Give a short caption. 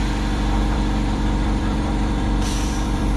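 An ozone generator setup running.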